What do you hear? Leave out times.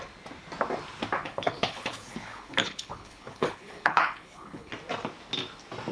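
Chess pieces clacking down on boards and chess clock buttons being pressed at several tables.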